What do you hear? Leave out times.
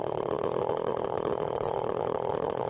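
Gas chainsaw cutting through a felled tree trunk.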